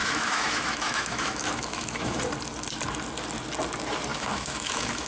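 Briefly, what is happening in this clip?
Battered chicken pieces deep-frying in hot oil in an electric deep fryer: a steady crackling sizzle.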